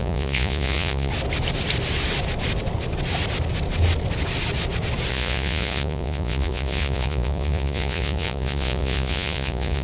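Wind buffeting the microphone: an uneven low rumble with a rubbing, rustling hiss over it.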